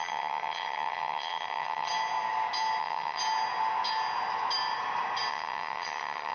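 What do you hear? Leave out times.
MTH O-gauge CSX SD40-2 model diesel locomotive running with its Proto 2.0 sound system: a steady engine hum over running noise.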